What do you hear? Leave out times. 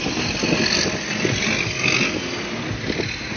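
A boat's engine running steadily, a low drone.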